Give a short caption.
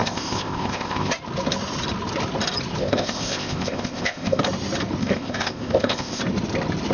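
1897 Deutz 16 PS horizontal stationary gas engine running.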